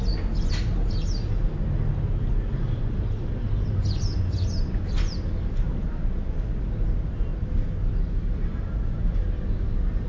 Mogan, Gran Canaria, soundscape from a roof
Las Palmas, Spain, 28 January 2017